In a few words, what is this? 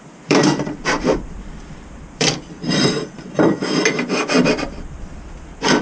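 power tool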